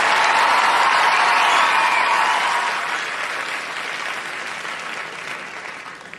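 Large theatre audience applauding with a few cheers, the applause dying away steadily to near silence.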